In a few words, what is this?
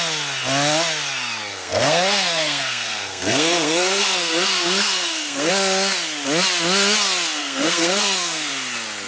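chainsaw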